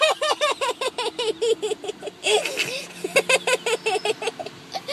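A boy laughing hard: quick high-pitched 'ha' pulses, about six a second, opening with a squeal, broken by a breath about halfway, then another run.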